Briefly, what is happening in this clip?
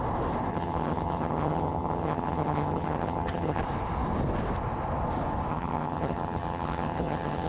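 Road and wind noise rushing past a camera carried fast just above rough concrete pavement.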